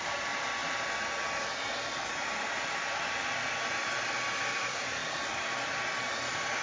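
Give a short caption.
Handheld hair dryer blowing steadily, pushing wet acrylic paint across a canvas, with a thin steady whine under the rush of air. The hiss shifts in tone as the dryer is swept about over the canvas.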